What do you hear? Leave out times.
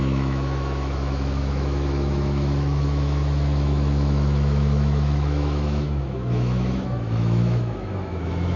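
Diesel tractor engines, a Kubota 5501 and a New Holland 3600, running at full throttle under heavy load as the two tractors pull against each other in a tug-of-war.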